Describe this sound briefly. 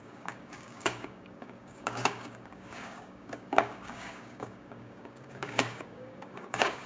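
Small cardboard boxes being handled and opened by hand on a tabletop: scattered taps, scrapes and rustles of cardboard, with a small blade cutting the box seal.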